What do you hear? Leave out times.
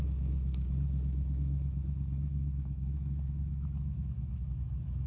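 V8 engines of a 1970 Dodge Challenger T/A 340 Six Pak and a 1972 Plymouth 'Cuda running with a deep, steady rumble.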